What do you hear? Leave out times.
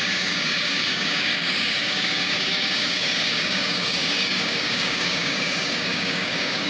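Helicopter turbine engine running on the ground, a steady loud whine and hiss.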